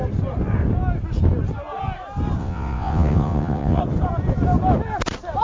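Distant shouts and calls of rugby players around a ruck, over a steady low rumble.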